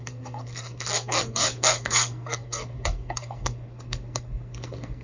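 Hard plastic of a King Ghidorah action figure creaking and squeaking in a quick run of short scrapes as a tail peg is forced into a very tight socket. The squeaks come thickest in the first half and thin out later.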